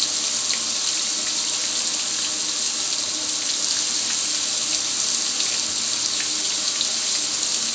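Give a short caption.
A spray of water hitting the metal lid of a gas grill steadily, splashing and running off the hood and control panel.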